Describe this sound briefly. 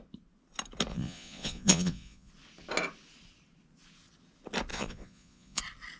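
Small metal hardware being handled and fastened by hand: an irregular series of sharp metallic clinks and clatters, with a few brief scraping sounds between them.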